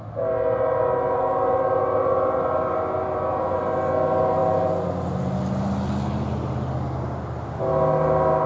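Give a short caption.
A CSX diesel freight locomotive sounds its multi-chime air horn for a grade crossing.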